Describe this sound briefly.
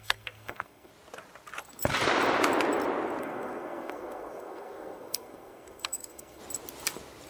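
Light metallic clicks and taps from handling an antique flintlock rifle during loading and priming.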